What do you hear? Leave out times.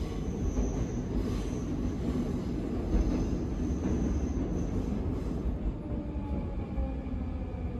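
Cabin sound of a Moscow Metro 81-740/741 articulated train running underground: a steady rumble of wheels and running gear.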